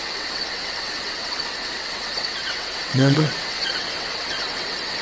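Crickets chirping in a rapid, even rhythm: a steady night-time insect chorus.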